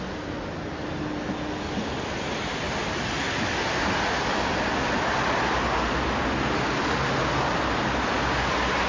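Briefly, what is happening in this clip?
A steady, even rush of distant city traffic noise that grows slightly louder.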